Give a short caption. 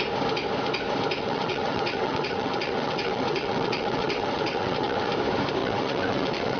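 DR class 107 (V 75) diesel-electric locomotive with its ČKD six-cylinder diesel engine idling steadily, a fast, even clatter over a running hum.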